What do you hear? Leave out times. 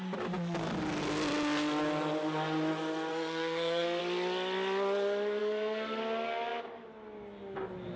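Turbocharged race car engine under hard acceleration.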